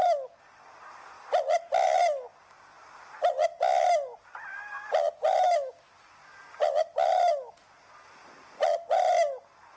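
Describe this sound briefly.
Spotted dove cooing its quick, urging 'thúc gù' coo.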